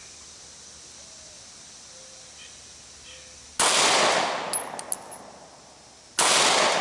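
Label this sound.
pistol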